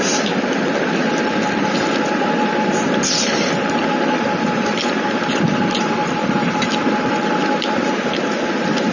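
Wet eating sounds of a person eating rice and curry by hand: chewing and smacking, and fingers squishing rice on a plate. A few short smacks or clicks, the loudest about three seconds in, sit over a steady hiss with a faint steady whine.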